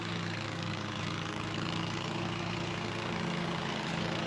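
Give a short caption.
Toro MultiForce stand-on mower with its grass bagger running, engine steady under mowing load.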